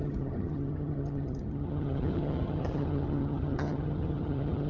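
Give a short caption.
Small fishing boat's engine running steadily, a low, even drone.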